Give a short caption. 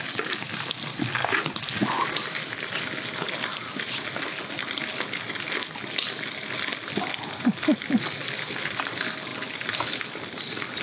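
Oil sizzling steadily with dense crackling as food deep-fries in a pot over a campfire.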